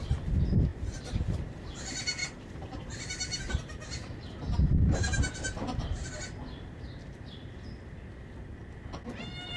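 Young goat kids bleating: a string of short, high-pitched bleats through the middle. Low thumps and rustling come in between, with one more bleat near the end.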